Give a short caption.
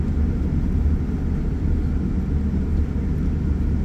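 Steady low rumble inside the cabin of a Boeing 787-9 taxiing, its Rolls-Royce Trent 1000 engines at low taxi thrust.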